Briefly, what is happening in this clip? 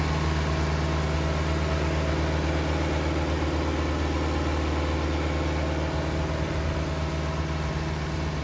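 1997 Massey Ferguson 362 tractor's four-cylinder diesel engine running at a steady speed as the tractor drives.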